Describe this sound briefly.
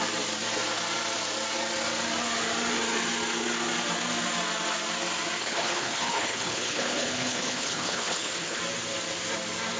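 Small quadcopter's electric motors and propellers running steadily in flight, with a thin high whine held on top.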